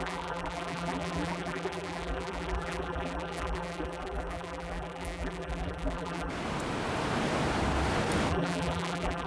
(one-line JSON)
{"title": "Ladder Bay Cave, Toroa Pont, North Shore, Auckland", "date": "2010-09-30 18:00:00", "description": "Field recording taken in a cave on Toroa Point.", "latitude": "-36.70", "longitude": "174.76", "timezone": "Pacific/Auckland"}